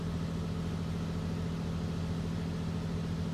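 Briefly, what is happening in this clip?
Steady machine hum from a WashWorld Razor touchless automatic car wash, heard from inside the car.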